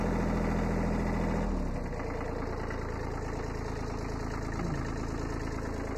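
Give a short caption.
1981 Kubota B7100 HST tractor's three-cylinder diesel engine running steadily.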